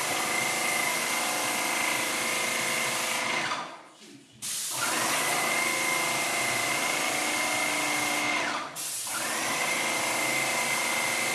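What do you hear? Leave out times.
Airless paint spray gun spraying ceiling paint in long passes: a loud steady hiss with a high whistle from the tip.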